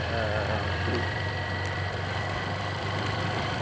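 Motorcycle engine running while riding, a steady low drone with no change in pitch.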